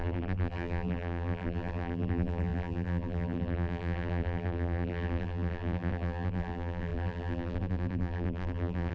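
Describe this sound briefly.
Steady rush of wind over the microphone of a camera riding on a racing bicycle at speed, mixed with tyre and road noise. It holds even and unbroken throughout.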